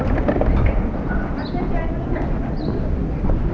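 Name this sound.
bird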